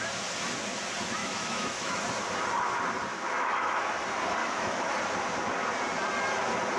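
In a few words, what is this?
jet aircraft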